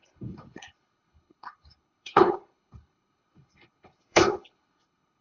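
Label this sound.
darts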